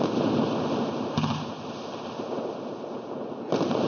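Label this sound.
fireworks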